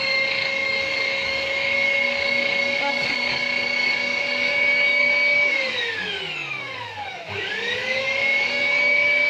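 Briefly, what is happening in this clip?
Electric meat grinder's motor running with a steady high whine.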